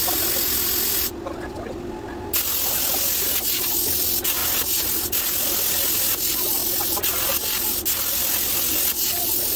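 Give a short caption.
CNC plasma cutting table's torch cutting steel plate: the plasma arc gives a steady hiss.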